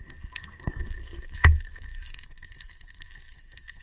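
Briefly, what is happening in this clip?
Underwater sound picked up by an action camera in its housing.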